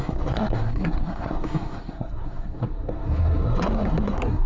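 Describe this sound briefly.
Ride noise of a moving city bus: a heavy low engine and road rumble with frequent sharp knocks and rattles.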